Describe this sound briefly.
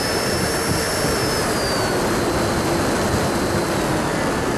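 Electric 70 mm ducted fan of a Freewing Hawk RC jet whining on a full-flap landing approach, over heavy rushing wind noise.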